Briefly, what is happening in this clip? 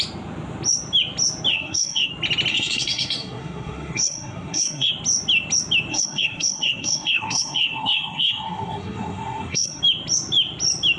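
Caged long-tailed shrike singing runs of rapid, sharp, loud chirps with short pauses between runs, mimicking the chirping of a sparrow.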